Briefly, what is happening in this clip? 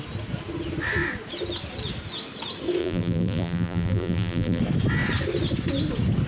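Domestic pigeons cooing in low, pulsing bouts as they feed.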